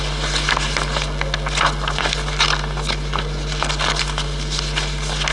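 Paper sheets rustling and crackling as pages are handled close to a microphone: many short, irregular crackles and ticks over a steady low electrical hum.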